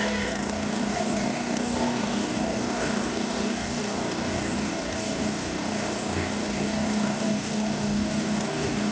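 Renault Clio 16S's 16-valve four-cylinder engine idling steadily.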